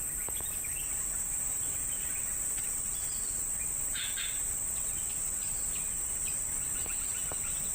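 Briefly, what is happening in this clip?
Steady high-pitched drone of an insect chorus, with faint short bird chirps scattered through it.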